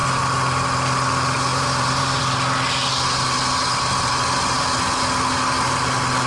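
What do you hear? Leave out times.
MX2 aerobatic monoplane's piston engine and propeller droning steadily, heard from inside the cockpit.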